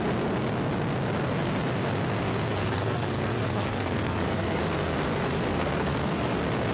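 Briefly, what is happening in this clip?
Ariane 5 ECA rocket in ascent: the steady, loud rumble of its two solid rocket boosters and cryogenic Vulcain main-stage engine burning together.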